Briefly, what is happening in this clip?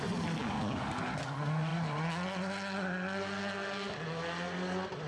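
Citroën Xsara WRC rally car's turbocharged four-cylinder engine driven hard, over several passes, its revs rising and dropping in repeated steps as it shifts up and lifts off.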